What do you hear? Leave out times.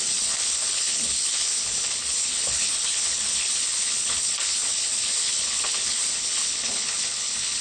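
Minced garlic and parsley sizzling in olive oil in a nonstick frying pan, with a plastic spatula stirring through them and now and then scraping or tapping the pan.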